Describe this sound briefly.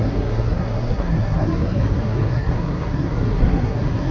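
Car cabin noise while driving: a steady low rumble of engine and tyres on the road, with a faint steady whine above it. A few brief bumps stand out.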